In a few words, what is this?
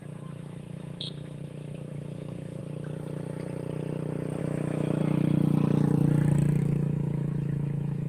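engine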